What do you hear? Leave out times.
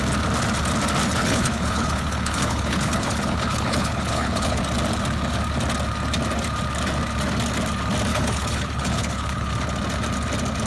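Tractor engine running loud and steady while driving a rotavator tilling the ground, with a steady high whine over the engine.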